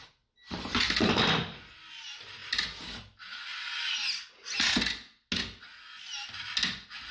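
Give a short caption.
The small electric drive motors and gearboxes of a 1 lb antweight combat robot whirring in short stop-start bursts as it drives and turns, with quiet gaps between runs.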